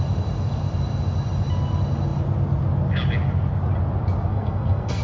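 Steady low rumble, with a few short scratchy rustles in the second half.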